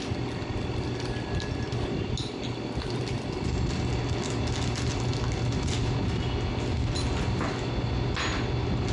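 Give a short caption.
Clear plastic parts bag crinkling and rustling in the hands as it is opened.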